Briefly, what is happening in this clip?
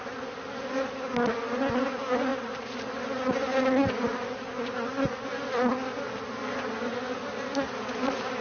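A colony of honeybees buzzing over an open hive, a steady hum. Frequent short, sharp knocks and clicks come through it as wooden hive frames are handled and set back into the box.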